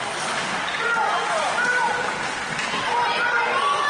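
Ice hockey rink sound during play: spectators' voices and calls over a steady hiss of skates scraping on the ice.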